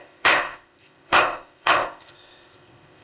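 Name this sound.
mallet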